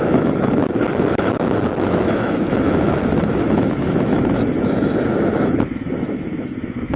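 Wind rushing over a helmet-mounted microphone, mixed with engine and road noise from a vehicle moving at road speed. The level drops for about a second near the end.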